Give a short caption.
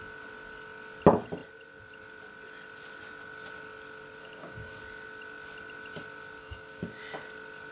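Wooden rolling pin knocking against a wooden tabletop while pizza dough is rolled out and turned over.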